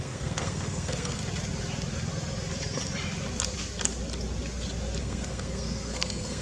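Outdoor background noise: a steady low rumble, with a few faint clicks scattered through it.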